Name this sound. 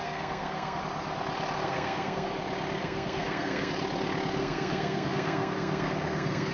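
train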